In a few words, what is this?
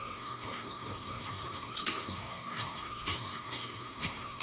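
insects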